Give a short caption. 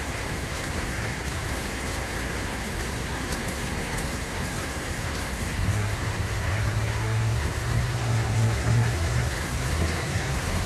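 Heavy rain falling steadily, an even hiss of drops on grass, pavement and foliage.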